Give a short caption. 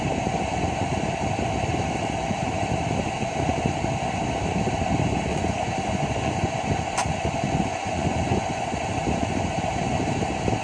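Steady mechanical hum of running machinery or fans, even and unchanging.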